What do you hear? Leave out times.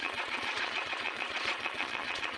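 Engine of a bangka outrigger fishing boat running steadily, a fast even pulsing that does not change in speed.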